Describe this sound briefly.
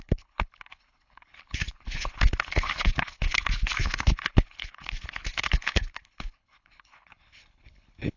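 Leaves, twigs and grass brushing and crackling against a GoPro strapped to a running dog, with many sharp knocks and clatters from the camera housing as the dog moves.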